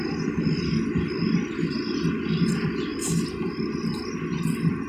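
Insects chirring steadily over a continuous low rumble.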